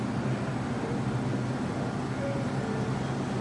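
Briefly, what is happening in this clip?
R142 subway train standing in the station with a steady low hum.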